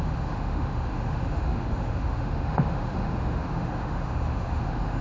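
A knife blade working between the wooden top bars of a beehive, with one sharp click of metal or wood about halfway through, over a steady low rumble.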